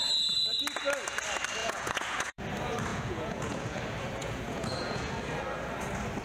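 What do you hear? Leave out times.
Basketball game sound in a gym: a ball dribbling and bouncing on a hardwood court, with players' and spectators' voices and shouts throughout.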